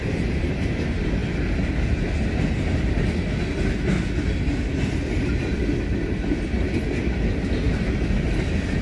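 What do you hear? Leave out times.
Freight cars rolling past at close range: steel wheels rumbling and clacking over the rail joints, with the cars rattling. Loud and steady throughout, with no locomotive engine heard.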